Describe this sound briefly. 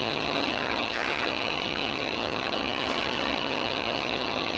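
Steady night chorus of chirping insects.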